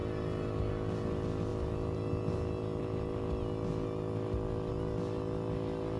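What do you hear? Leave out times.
American Sportworks Carbide 150cc go-kart engine running at a steady high speed, held near its top speed.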